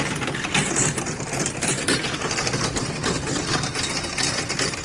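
Golf cart towing a train of barrel cars across grass, with a rapid, steady mechanical chatter.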